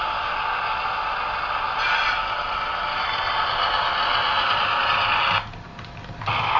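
Diesel engine sound from the onboard loudspeaker of a Piko H0 class 216 model locomotive with a sound decoder: a rough, hissy, thin-sounding engine noise with little bass. About five and a half seconds in it cuts out for nearly a second and then comes back, the sign of the model briefly losing track power at a dirty spot.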